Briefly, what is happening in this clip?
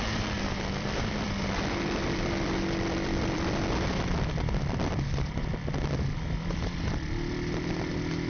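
Motorcycle engine running under way, its note dropping and climbing again several times as the throttle is eased and reopened, over a steady rushing noise.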